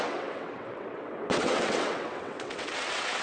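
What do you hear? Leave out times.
Heron Bad Wolff 1.2 kg fireworks cake firing: a rapid, continuous string of shots and bangs over dense crackling from the bursting stars.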